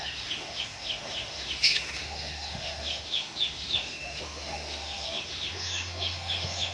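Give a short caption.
Small birds chirping.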